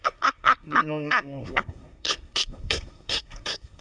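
A person making quick mouth clicks and pops, about five a second, with a short hummed note about a second in, in the manner of beatboxing.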